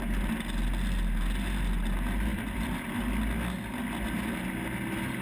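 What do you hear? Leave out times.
Off-road vehicle's engine running hard while driving, its pitch rising and falling with the throttle, under heavy wind rumble on the microphone.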